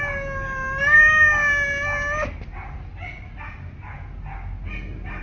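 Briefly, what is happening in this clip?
Cat yowling at another cat in a standoff: one long, wavering yowl, quieter rough broken sounds.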